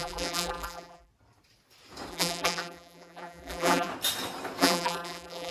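Scattered scuffs, knocks and rustles of handling: footsteps and a plastic 3D-printed blaster with its hose-fed backpack dart magazine being picked up and readied. About a second in there is a brief gap of dead silence.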